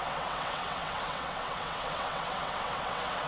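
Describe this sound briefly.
Walter M601 turboprop of a Turbine Legend running steadily at taxi power, its three-bladed propeller turning: an even rushing sound with a thin, steady high turbine whine.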